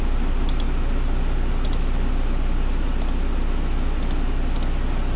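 Computer mouse clicking, about seven single clicks roughly a second apart, over a steady low electrical hum and hiss.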